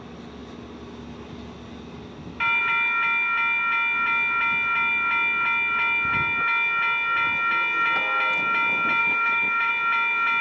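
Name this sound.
train horn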